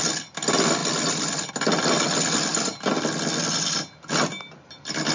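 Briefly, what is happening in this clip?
Wood lathe turning a piece of wood, a tool cutting into the spinning wood.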